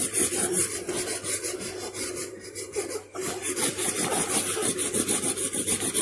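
Crayon scribbling hard on paper: a child colouring in with rapid back-and-forth strokes, several a second, with a brief pause about halfway.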